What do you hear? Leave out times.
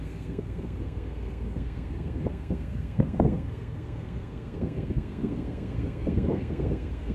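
Steady low engine hum of outdoor port ambience.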